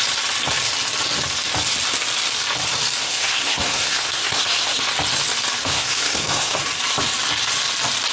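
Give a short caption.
Baby spinach and garlic sizzling in hot oil in a cast-iron skillet, a steady frying hiss, with frequent light clicks as the leaves are stirred with wooden chopsticks.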